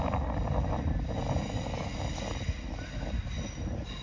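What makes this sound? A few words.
train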